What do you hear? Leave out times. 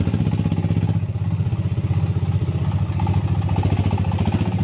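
Homemade ledok dump truck's 24 hp diesel engine running hard under a heavy load, with a rapid, even chugging beat.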